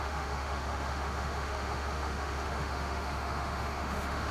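Fire engine's engine running steadily close by, a low even rumble with no siren sounding.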